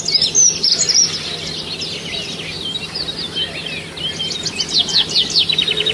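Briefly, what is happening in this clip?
Songbirds singing.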